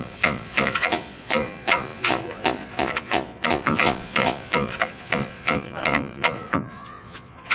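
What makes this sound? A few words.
hammer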